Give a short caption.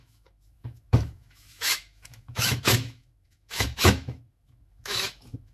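A Makita 9237C polisher being handled on a workbench: a string of knocks and clatters from its housing and parts.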